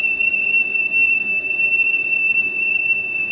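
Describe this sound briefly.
Whistling kettle at the boil: one steady, high whistle that holds its pitch.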